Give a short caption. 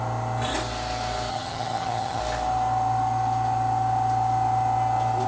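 RF vacuum body-contouring machine running with a steady hum and whine from its suction pump.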